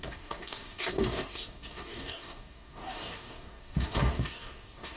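Scattered knocks and clicks of parts and tools being handled: a single knock, then a cluster of several knocks a few seconds later, and one sharp click near the end.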